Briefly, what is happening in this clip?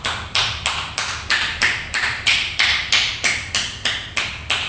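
Hands patting rhythmically on a wet scalp in a shampoo head massage.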